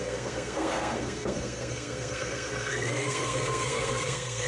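KitchenAid tilt-head stand mixer running, mixing a yeasted naan dough in its steel bowl, with a steady motor hum. There is a single knock about one and a half seconds in. About three seconds in, a higher whine rises as the speed lever is moved.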